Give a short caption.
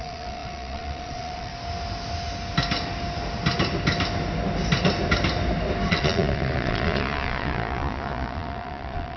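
Level crossing alarm ringing steadily while a Kintetsu train passes over the crossing.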